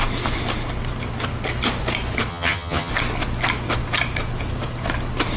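A person chewing a bite of cinnamon churro close to the microphone: faint, irregular crunchy clicks a few times a second.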